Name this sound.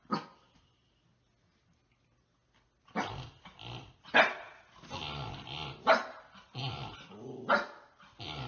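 dog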